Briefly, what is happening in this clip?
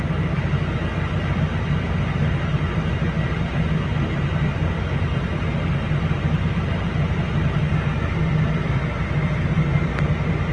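Diesel engine of a Volvo crawler excavator running steadily as the machine inches up the ramps onto a lowbed trailer, a deep even hum with a faint steady whine above it.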